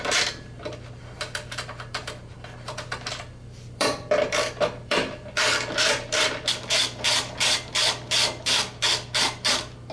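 Socket ratchet clicking faintly as it unthreads bolts from the snowblower's plastic muffler cover, first in scattered strokes, then in an even run of about two strokes a second.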